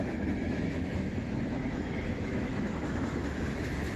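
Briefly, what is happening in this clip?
Freight train's tank cars and covered hoppers rolling past at close range: a steady, loud rumble and clatter of steel wheels on the rails.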